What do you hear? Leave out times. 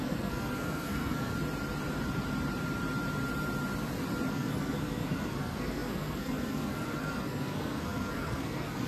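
Full-automatic plastic tray washing machine running: a steady rush of water spraying inside the wash tunnel together with fan noise, with a faint steady whine over it.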